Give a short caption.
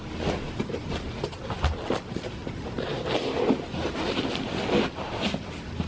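Rustling and soft knocks of chunky leather lace-up boots being handled close to the microphone: laces pulled and a socked foot slid into a boot on carpet.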